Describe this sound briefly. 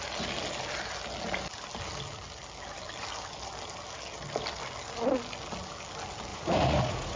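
Wooden spoon stirring thick chicken curry gravy in an aluminium pot, over a faint steady hiss.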